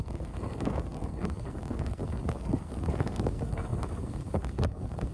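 Wind buffeting the microphone in gusts, a loud low rumble over the low rumble of a jet airliner on the runway.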